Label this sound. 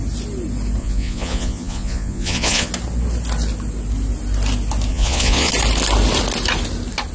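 rustling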